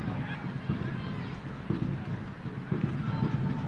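Stadium ambience during live soccer play: a low murmur of crowd and distant voices, with a sharp knock about three seconds in.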